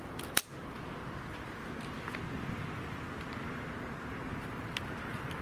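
Steady outdoor background noise with one sharp click about half a second in and a few faint ticks later. The folding electric bike pulling away gives no distinct motor sound, being very quiet.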